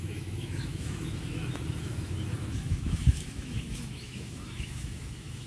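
Outdoor rural ambience: a steady low rumble on the phone microphone, a couple of dull knocks a little over three seconds in, and faint bird chirps.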